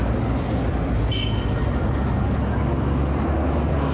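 City street traffic noise, with the low, steady rumble of a matatu minibus engine close by. A short high-pitched tone sounds about one and a half seconds in.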